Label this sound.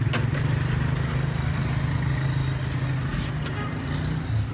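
vehicle engine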